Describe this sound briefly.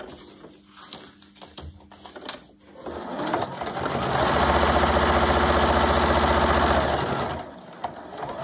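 Electric sewing machine topstitching in short runs.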